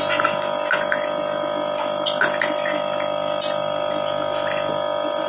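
Aquarium filter running with a steady hum, with irregular light clicks and drips of water and bubbles.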